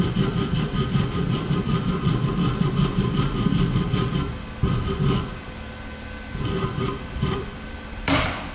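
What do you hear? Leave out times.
Hand wire brush scrubbing a fresh weld on a small metal piece clamped in a bench vise.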